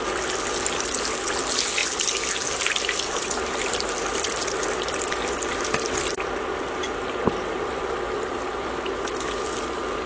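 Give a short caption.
Coated tilapia fillets deep-frying in hot oil in a cast-iron skillet.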